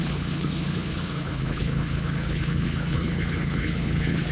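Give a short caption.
Woodmizer LT15GO portable sawmill's gas engine running steadily under load while its band blade cuts through a log.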